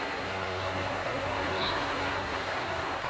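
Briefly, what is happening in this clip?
River water rushing steadily over a low concrete weir and through the shallow rapids below it, an even rushing noise.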